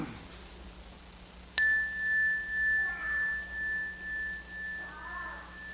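A small meditation bell struck once about one and a half seconds in, its clear high tone ringing on and slowly fading with a wavering pulse. It marks the start of a guided meditation.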